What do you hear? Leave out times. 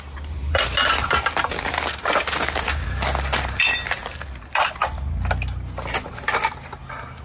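Knocks and scraping as a metal bar is handled and set in place.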